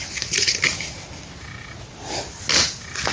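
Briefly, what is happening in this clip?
One Piece Card Game trading cards being handled and flipped through by hand: dry rustling of card stock broken by sharp flicks and snaps, a handful of them louder than the rest.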